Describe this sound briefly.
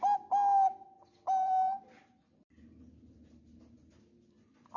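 Zebra dove (Thai perkutut bangkok) singing.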